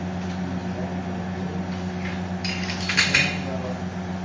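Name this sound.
hum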